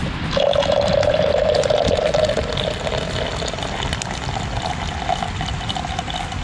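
Hot coffee poured from a Stanley coffee pot into a stainless steel cup, starting about half a second in. The splashing is loudest at first, then settles into a steady stream whose pitch rises slowly as the cup fills.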